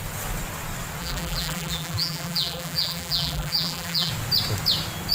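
A small songbird calling a series of about a dozen short, high notes, each falling in pitch, roughly two or three a second, starting about a second in.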